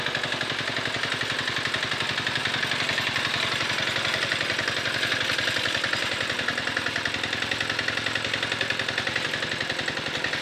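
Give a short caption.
Small engine of a Quick Capung Metal two-wheel hand tractor running steadily with a fast, even chug while it pulls a harrow through paddy mud.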